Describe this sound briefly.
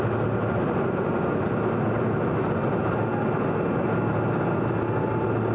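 Pilatus PC-12's single Pratt & Whitney PT6A turboprop engine and propeller running at high power for takeoff, heard inside the cockpit as a loud steady drone with a constant low hum and a higher whine, without any change in pitch.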